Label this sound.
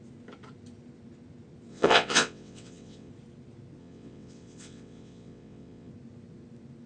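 clatter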